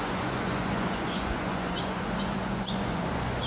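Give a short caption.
Small songbirds singing over a steady background hiss.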